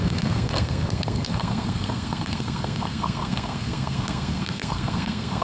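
Small campfire of thin dry sticks crackling, with irregular sharp pops over a low steady rumble of the flames.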